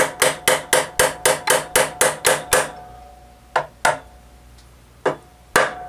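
Plastic mallet tapping on a metal drill press table, about four quick blows a second for three seconds, then a few scattered taps, each leaving a faint ring. The taps nudge the tilted table toward square with the spindle while tramming it.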